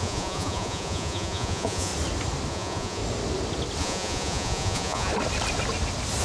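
Steady outdoor background noise with a few short clicks or knocks; the loudest comes near the end.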